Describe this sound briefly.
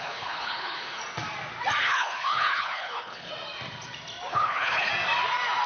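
Indoor volleyball rally in a large gym: the ball being struck several times in sharp hits, athletic shoes squeaking on the hardwood court, and players and spectators calling out, all with the echo of the hall.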